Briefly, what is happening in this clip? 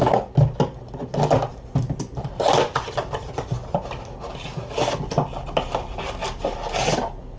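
Cardboard blaster box of Panini Mosaic basketball cards being torn open by hand and its stack of packs pulled out: irregular tearing, scraping and crinkling with sharp taps in between.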